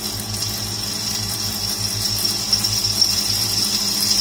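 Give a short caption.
Benchtop drill press running steadily with a low motor hum, its bit drilling through the thin steel shell of an old fire extinguisher.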